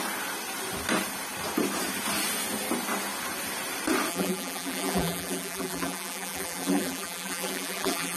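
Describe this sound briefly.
Steel spoon stirring and scraping thick semolina-and-jaggery halwa in a metal kadai, with irregular clacks of the spoon against the pan over a steady hiss.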